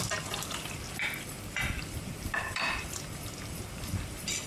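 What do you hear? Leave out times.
Marinated chicken pieces tipped from a bowl into a pan of simmering sauce.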